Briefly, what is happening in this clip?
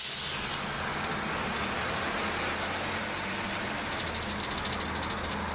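Fire engine's diesel engine running, heard from inside the cab.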